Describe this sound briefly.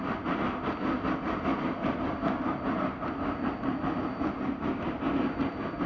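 Geared steam locomotive working past at close range, its exhaust chuffing steadily under load along with the running noise of the engine and train.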